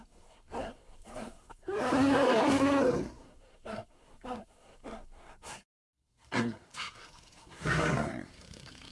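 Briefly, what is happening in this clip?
Black bear vocalizing in a series of separate calls.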